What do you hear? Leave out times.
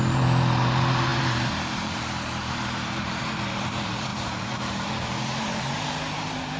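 Diesel pickup truck engine running at full throttle under heavy load while pulling a weight sled.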